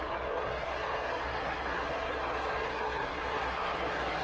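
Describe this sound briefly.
Twin-section 2M62K diesel locomotive's two-stroke diesel engines working hard, hauling a heavy freight train past: a loud, steady engine sound with a deep pulsing low end.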